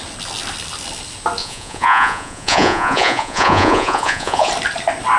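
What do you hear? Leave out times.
Bathwater splashing and sloshing as a Yorkshire terrier scrambles through the tub after a ball.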